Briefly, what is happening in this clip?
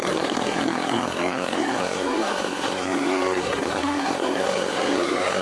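Sport quad (ATV) engine heard from on board, revving up and down with the throttle while riding.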